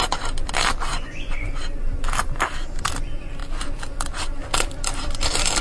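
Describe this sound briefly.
Cleaver scraping and cutting the crisp roasted skin of a pig's head: irregular runs of short, scratchy crackles.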